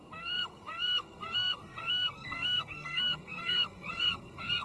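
Glaucous-winged gull calling: a run of about fourteen loud, evenly spaced calls, each note rising and then falling in pitch, at about two and a half a second.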